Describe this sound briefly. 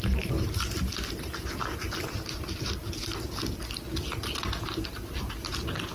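A toy poodle biting and chewing a dog cake out of a clear plastic cup: a run of small, irregular mouth noises.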